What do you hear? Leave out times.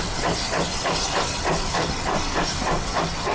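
Steam locomotive working, its exhaust giving a rapid, even beat of chuffs.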